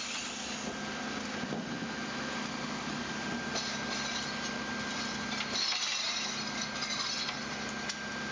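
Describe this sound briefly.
Rear-loading garbage truck running steadily while bins of glass bottles and cardboard are tipped into its hopper, with several bouts of clattering, clinking glass.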